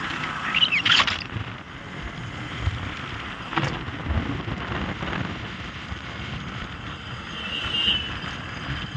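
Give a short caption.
Road and traffic noise heard from a moving motorcycle: a steady rush of wind and passing vehicles, broken by a few short sharp sounds and brief high tones.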